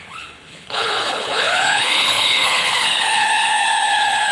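Electric hand drill starting about a second in, its motor whine rising as it spins up, then running steadily with a slowly sagging pitch as the bit bores into the wooden handle block.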